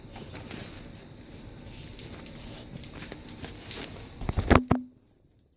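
Light clicks and rustling as a dog and its handler move on a hardwood floor, then a loud knock with a brief low squeak about four and a half seconds in.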